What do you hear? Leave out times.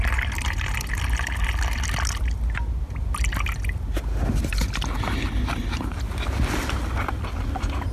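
Bio-ethanol poured from a squeeze-spout fuel bottle into a Trangia spirit burner, trickling and dripping into the burner well. Small clicks and knocks of the bottle and burner being handled come through it.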